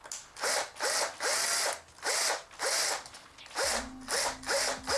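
Cordless drill with a 10 mm bit spinning in reverse through the bores of two 3D-printed plastic clamp blocks, clearing them out to take a 10 mm guide rod. The drill is run in many short bursts, each rising in pitch as it spins up, then in one longer run near the end.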